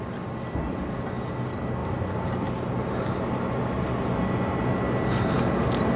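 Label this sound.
machine hum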